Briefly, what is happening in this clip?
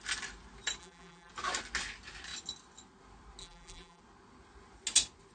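Irregular clinks and clicks of small aluminium heatsinks and metal parts being handled and set down on a wooden workbench, mixed with the handling of plastic blister packaging.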